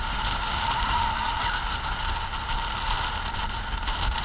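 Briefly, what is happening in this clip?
VW dune buggy driving along a sand beach: a steady engine drone with an uneven low rumble of wind on the microphone.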